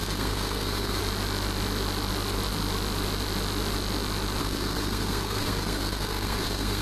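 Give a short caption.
Steady electrical mains hum over a low hiss, the interference on the recording line while nobody speaks, with a couple of faint bumps.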